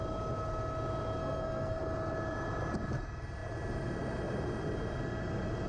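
Cabin noise of an AS350 A-Star single-turbine helicopter flying low over a helipad: a steady, loud rumble of turbine and rotor with constant high whining tones over it. A brief click comes near the middle.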